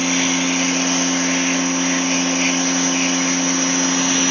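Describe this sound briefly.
Pressure washer running steadily, its motor humming under a high whine while the jet hisses into a shallow steel radiator tank, rinsing it out.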